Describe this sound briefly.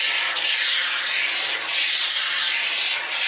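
An aerosol can of Great Stuff expanding foam hissing as foam is sprayed out through its straw nozzle, in long spurts broken by a few short pauses.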